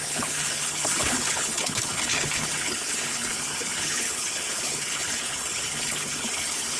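Boat livewell pump running, water pouring steadily into the well over a low steady hum, with a few light clicks and knocks between about a half and two seconds in.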